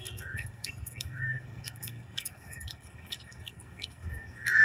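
Fingers tearing apart whole fried fish on a banana leaf: a scatter of small crackling clicks and smacks, with a few short high squeaks, the loudest near the end.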